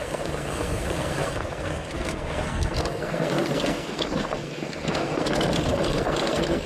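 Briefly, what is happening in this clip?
Mountain bike rattling and clattering over a rocky trail: tyres rolling and knocking over rocks while the bike's frame and chain jangle, with many sharp clicks and knocks.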